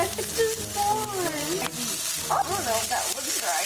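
A beef patty sizzling steadily as it fries in a pan, with indistinct voices over it.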